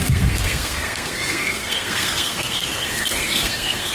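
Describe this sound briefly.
Goats browsing on cut leafy branches: leaves rustling and twigs crackling as they pull and chew.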